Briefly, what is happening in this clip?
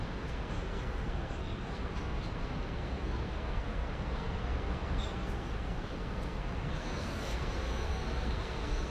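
Outdoor ambience: a steady rushing noise.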